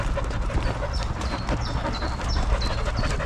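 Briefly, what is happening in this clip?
A dog panting close by, with footsteps and small crackles on a woodland dirt path.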